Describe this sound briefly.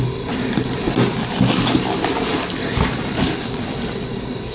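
Handling noise from a Pierre Hardy calfskin messenger bag being turned and opened.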